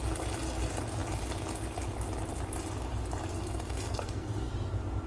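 Hot water being poured steadily into a rice cooker pot, splashing over diced chicken and carrots as the pot fills.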